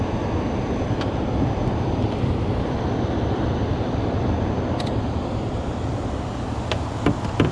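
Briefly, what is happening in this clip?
A walleye is released by hand at the water's surface.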